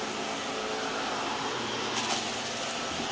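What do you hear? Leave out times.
Shark Lift-Away upright vacuum cleaner running on carpet with a steady motor hum.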